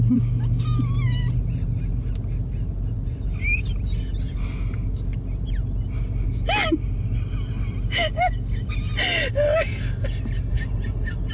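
A small puppy giving a few short, high yaps in the second half, over a steady low hum.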